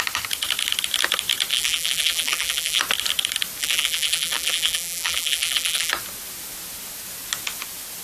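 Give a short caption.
Lin Triple A custom mechanical keyboard with lubed Cherry MX Black linear switches on an aluminium plate and GMK Shoko keycaps being typed on.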